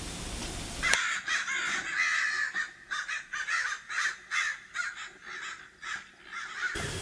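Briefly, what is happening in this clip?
Crows cawing.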